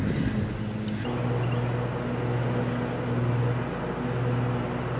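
A steady low motor hum that swells and fades slowly, its tone settling about a second in.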